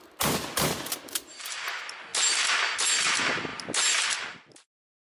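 Gunshots: a quick string of shots in the first second and a half, then three louder, slower shots, each trailing off. The sound cuts off abruptly about five seconds in.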